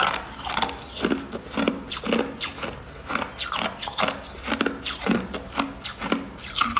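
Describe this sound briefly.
Hard clear ice being bitten and chewed: a fast, irregular run of sharp crunches and cracks as teeth break through the ice.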